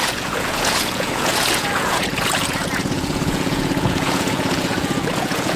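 Motorized bangka (outrigger boat) engine running steadily with a fast, even pulse. Wind is buffeting the microphone.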